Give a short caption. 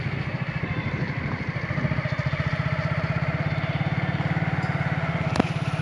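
A motor vehicle engine running steadily with a fast low pulse.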